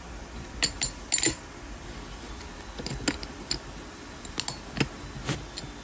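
Scattered sharp metal clicks and taps as an Allen key works the arbor bolt and flange holding the 3-inch cutting wheel on a DeWalt DCS438 cut-off tool, tightening the wheel. The loudest is a quick pair about a second in.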